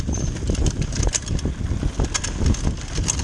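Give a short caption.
Giant Talon 3 29er mountain bike rolling fast over a dirt forest trail: tyre rumble and rattling knocks as the bike goes over bumps and roots, with wind buffeting the microphone.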